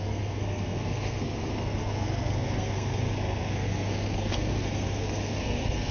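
A steady low hum over a low rumble, with two faint ticks.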